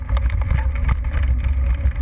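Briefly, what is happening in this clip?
Wind buffeting a GoPro HD camera's microphone on a moving mountain bike, a loud steady rumble with rattling from the bike over rough trail.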